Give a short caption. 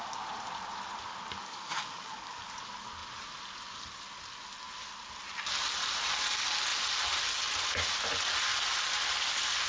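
Chicken pieces sizzling as they fry in oil in a non-stick pan, stirred with a wooden spatula.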